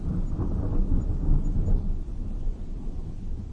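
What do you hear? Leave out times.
A thunderclap over steady rain.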